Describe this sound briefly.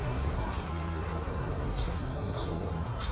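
Motorcycle engine running steadily while riding through town traffic, with road noise.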